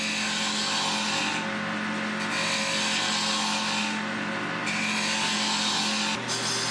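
Grizzly G0462 variable-speed wood lathe running at about 2,900 rpm with a steady motor hum, while a turning gouge cuts into the spinning wooden handle blank with a rough scraping hiss as shavings come off. The cutting noise drops out briefly twice between passes. The hum changes about six seconds in.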